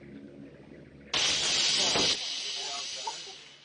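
A pressurised canister bursts as it is smashed: a sudden loud blast about one and a half seconds in, lasting about a second, then a hiss of escaping gas and powder that fades out over the next second and a half.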